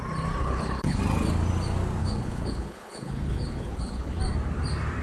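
City street traffic noise: a steady low rumble of passing vehicles, with a faint, evenly spaced high ticking over it.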